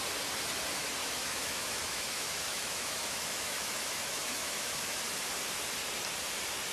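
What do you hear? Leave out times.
Four-tier, 40 m waterfall pouring into a rocky pool: a steady, even rush of falling water.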